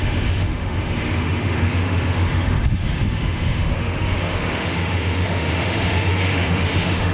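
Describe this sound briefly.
Southern Pacific SD40T-2 diesel locomotives working hard under load up a steep mountain grade: a steady, heavy engine drone with a strong low hum. Faint thin high tones come and go over it.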